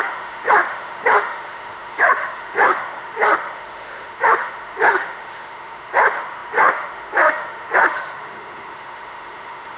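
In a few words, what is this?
dog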